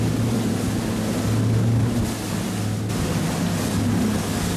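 Motorboat engine droning steadily while the boat runs through chop, with water rushing along the hull and wind noise over it. The engine note weakens briefly about halfway through, then carries on.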